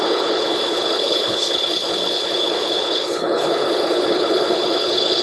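A 1/14 RC hydraulic wheel loader's hydraulic pump running with a steady hum while the fork width is being adjusted hydraulically.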